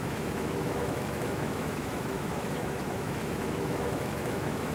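Water churning and frothing in a makeshift fire-heated spa tub: a steady rushing, bubbling noise, with a faint hum underneath.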